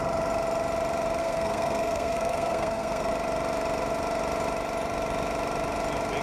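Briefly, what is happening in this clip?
Small engine of a motorized homemade rail cart running steadily under way, its pitch creeping slowly upward, over a low rumble of steel wheels rolling on the rails.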